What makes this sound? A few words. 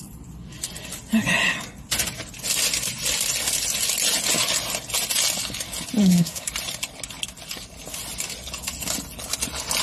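food wrapper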